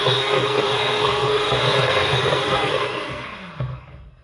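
Electric hand mixer running, its beaters whisking a thin cake batter of eggs, oil, yogurt and milk in a stainless steel bowl. About two and a half seconds in it is switched off and the motor winds down, falling in pitch and fading out.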